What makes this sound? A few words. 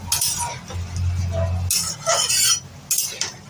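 spatula stirring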